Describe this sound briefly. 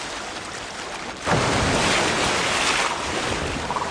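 Water rushing and splashing as bottlenose dolphins surge up onto a mud bank, driving fish out of the water in strand feeding.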